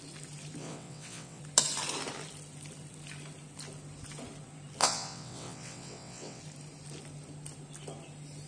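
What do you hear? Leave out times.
A metal spatula stirring and turning beef in thick masala in a wok, over a faint frying sizzle.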